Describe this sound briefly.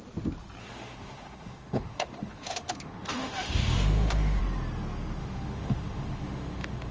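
Subaru Impreza WRX STi's turbocharged EJ20 flat-four heard from inside the cabin on a start: a few clicks, a brief crank.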